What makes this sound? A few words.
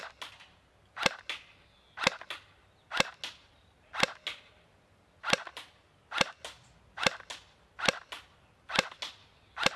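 airsoft pistol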